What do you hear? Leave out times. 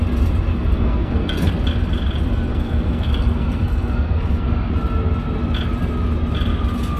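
London Underground S8 Stock train heard from inside the carriage: a steady low rumble of wheels on track.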